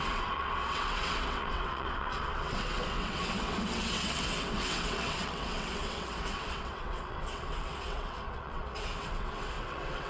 Margirio g., Ringaudai, Lithuania - Metal plate fence
A four contact microphone recording of a brand new metal plate fence. Sounds of traffic resonate throughout the fence, as well as some tree branches brushing against it randomly. Recorded with ZOOM H5.